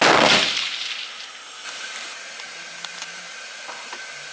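A single loud shot from a Sharps rifle in .45-70, a sharp crack with a deep boom that trails off over about a second. A few faint ticks follow.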